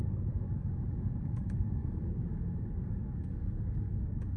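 Steady low rumble of engine and road noise inside the cabin of a Mercedes-AMG GLE 53 being driven gently in its normal, non-sport mode, with no exhaust pops or bangs. A few faint ticks sound now and then.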